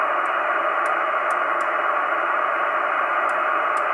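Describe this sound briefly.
Cybernet Beta 1000 FM CB radio's speaker giving steady, even receiver hiss with the squelch open: no station is heard on any channel. Faint scattered clicks come as the channel switch is turned.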